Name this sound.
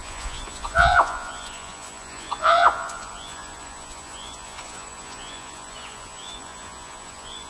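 animal call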